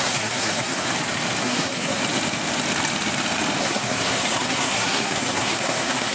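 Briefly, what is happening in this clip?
A long column of large touring motorcycles riding slowly past one after another, their engines blending into a steady, continuous engine noise.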